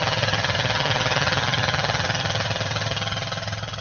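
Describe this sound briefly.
ATV engine idling with a rapid, even chugging.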